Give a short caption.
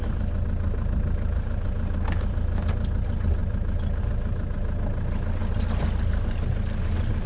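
Motor boat's engine running with a low, steady drone, with a few short clicks and knocks.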